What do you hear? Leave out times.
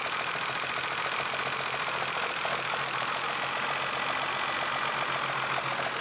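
Ford 8210 tractor's six-cylinder diesel engine working under load pulling a plough.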